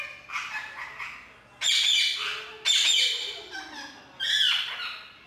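Rose-ringed (Indian ringneck) parakeet calling: a run of about half a dozen loud, high calls, the loudest about two and three seconds in.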